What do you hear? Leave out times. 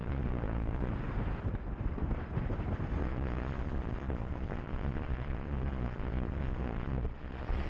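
Heavy wind noise on the microphone of a motorcycle moving at road speed: a loud, steady rush that covers any engine sound.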